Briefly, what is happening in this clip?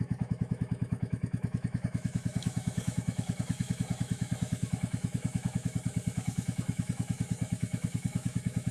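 Motorcycle engine idling in gear with a fast, even exhaust beat, turning the rear wheel and drive chain.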